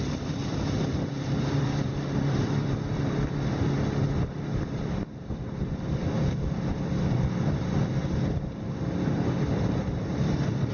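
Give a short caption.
Outboard motor running at a steady cruising speed on a small boat underway, its constant hum mixed with the rush of water and wind past the hull.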